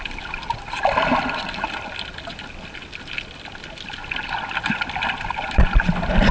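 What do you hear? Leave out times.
Underwater sound picked up through a GoPro's waterproof housing: muffled water sloshing and gurgling against the camera.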